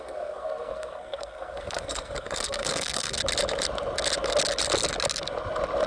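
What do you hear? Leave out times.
Mountain bike rolling fast down a rough dirt trail, heard from a camera mounted on its handlebar: tyre noise on the dirt with constant rattling and knocking from the bike and mount.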